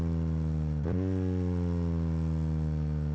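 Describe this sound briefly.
A 2014 BMW R1200GS's water-cooled boxer twin running through an Akrapovič full exhaust system, under way.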